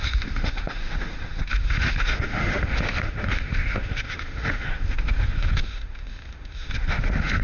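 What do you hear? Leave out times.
Big-game fishing reel being cranked hard while fighting a marlin, a dense clicking whir in bouts over a steady low rumble.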